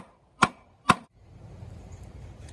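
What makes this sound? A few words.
hammer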